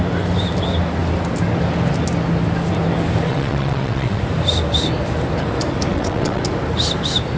Soundscapes > Urban
Woman feeding squirrels
Woman calling squirrels to give them peanuts
woman, park, walk, recording, field